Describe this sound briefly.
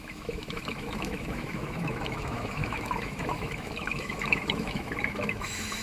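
Scuba regulator breathing heard underwater.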